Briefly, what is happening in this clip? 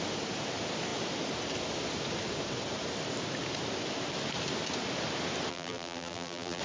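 Steady rushing noise of sea surf breaking on the shore, with a few faint ticks over it.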